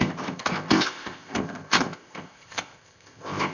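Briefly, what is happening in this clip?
Ford Expedition front-door window regulator, a metal track-and-cable assembly, clattering and knocking against the door's inner sheet metal as it is worked out through the door opening, in many quick rattles and knocks.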